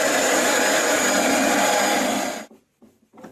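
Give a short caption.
Electric router motor starting up and running at high speed while its bit cuts into a wooden beam, the pitch dipping and rising as the cutter takes load.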